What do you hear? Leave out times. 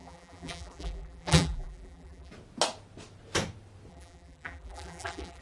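Footsteps and knocks of a wooden plank door being opened.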